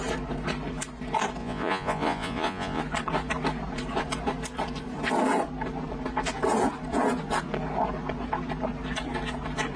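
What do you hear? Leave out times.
Close-miked eating: wet chewing and lip-smacking on braised pork belly and noodles, many small clicks.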